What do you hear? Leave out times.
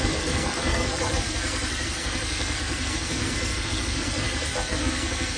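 Bambu Lab A1 3D printer running a print: stepper motors whirring as the toolhead and bed move, over a steady hum from its fans.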